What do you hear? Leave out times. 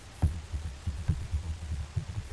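Irregular dull, low thumps of keyboard typing, carried through the desk into the microphone, some single and some in quick runs, over a steady low electrical hum.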